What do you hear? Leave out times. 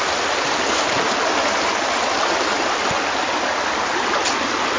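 Small rocky woodland stream running over stones: a steady, loud rush of flowing water that starts suddenly.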